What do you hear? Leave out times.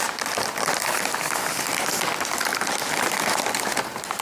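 A foil snack bag of Kkobuk Chip crinkling and rustling as a hand reaches in among the chips, with many sharp irregular crackles.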